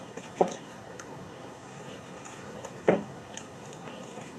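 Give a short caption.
Split spruce pieces being fitted back together by hand: faint wooden rubbing, creaking and clicking, with two sharper knocks.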